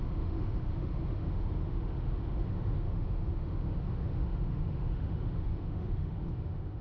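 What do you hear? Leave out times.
Volkswagen ID.Buzz electric van driving.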